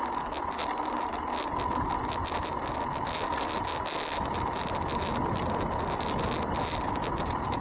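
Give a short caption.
Riding noise from a bicycle picked up by its handlebar-mounted camera: tyres rumbling on pavement and a dense run of small rattles and clicks from road vibration, over a steady thin whine.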